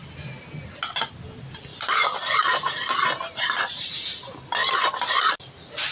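A metal spoon scraping and clicking against a small bowl as it stirs a thick sanitizer gel, in irregular bursts of short scrapes and taps.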